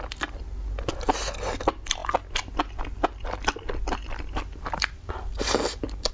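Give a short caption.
Close-miked eating: biting, crunching and chewing spicy enoki mushrooms and skewered fried food, many short bites and chews in quick succession.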